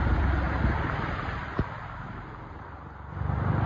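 Heavy rain pouring onto a flooded road, with motor traffic running through the water. The noise eases about two seconds in and swells again near the end, with a couple of sharp ticks.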